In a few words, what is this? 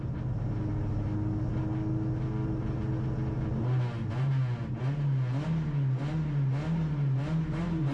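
car engine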